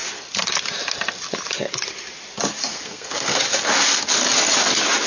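Cardboard packaging of a laptop box being opened and handled: flaps and inserts rubbing, crackling and clicking against each other and the foam packing, with a louder scrape about four seconds in.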